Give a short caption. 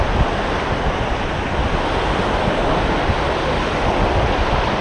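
Wind buffeting the microphone over a steady wash of small waves breaking on a sandy beach.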